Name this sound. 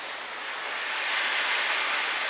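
pouring grain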